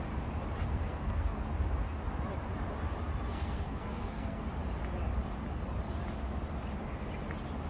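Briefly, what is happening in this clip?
Steady low rumble of outdoor background noise, with a few short, high bird chirps scattered through it.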